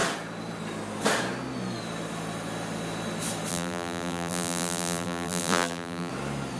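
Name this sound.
spray gun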